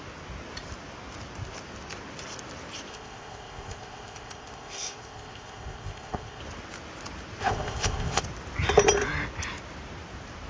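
Knife filleting a fish on a board: quiet cutting and scraping with scattered light clicks and clinks over a steady hiss, and a louder clatter about eight and a half seconds in.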